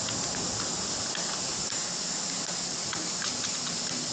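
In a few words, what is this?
screwdriver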